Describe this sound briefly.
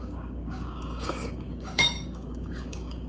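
A person chewing noodles close to the microphone, with many small clicks throughout.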